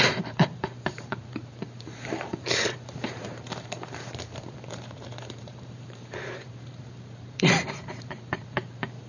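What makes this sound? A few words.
chips bag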